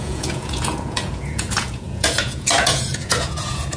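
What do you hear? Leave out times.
Scattered sharp clinks and knocks of steel kitchenware over a low steady hum, while a stainless steel pot of water comes to a rolling boil on a gas stove.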